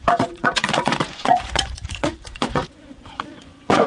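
Thick firewood logs knocking and clattering against each other as they are handled and thrown down onto a pile: a quick run of sharp wooden knocks for a couple of seconds, a short pause, then another cluster of knocks near the end.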